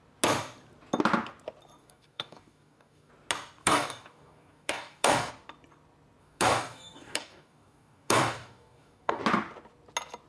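Ball-peen hammer striking a steel pin punch about sixteen times at uneven intervals, often in close pairs, each blow with a short metallic ring, driving a roll pin through a T5 transmission's fifth-speed shift fork into its rail.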